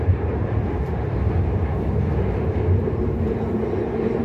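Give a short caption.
Madrid Metro Serie 7000 train running through a tunnel, heard from inside the carriage: a loud, steady low rumble with a faint hum over it.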